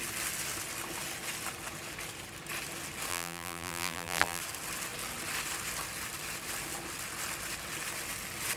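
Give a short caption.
A wooden spoon clattering and scraping in a stainless steel bowl as rice is mixed.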